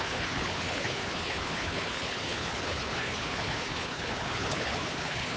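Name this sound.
pool water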